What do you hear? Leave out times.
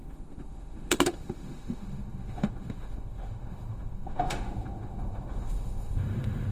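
Scattered knocks and metallic clinks as split wood is loaded into a Cubic Mini wood stove's firebox and its steel door is handled, with a freshly lit kindling fire burning inside.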